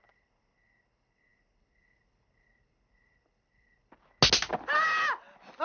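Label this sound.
cricket, man yelling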